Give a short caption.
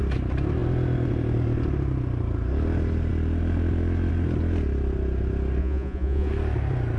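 Dirt bike engine running while riding on a trail, its pitch rising and falling with the throttle through the whole stretch.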